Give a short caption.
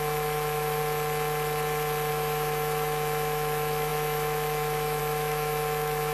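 Steady electrical hum made of several fixed tones, a low one strongest, holding unchanged at an even level with no breaks.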